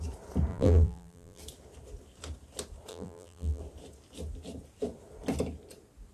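Hands handling a 3D printer's hotend assembly and its plastic cable chain: scattered small clicks, knocks and rattles, the loudest about half a second in.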